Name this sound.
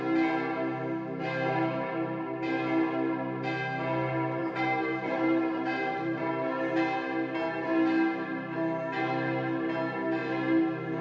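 church bell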